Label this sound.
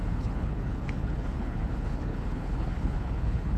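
rumble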